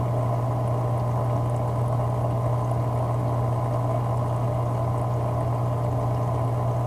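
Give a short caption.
Aquarium pump running with a steady low hum, over a constant wash of moving, bubbling water.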